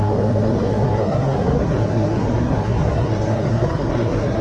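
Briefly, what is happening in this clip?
Mercedes-Benz O405 N2Ü bus's diesel engine running.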